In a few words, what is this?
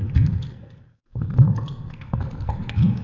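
water noise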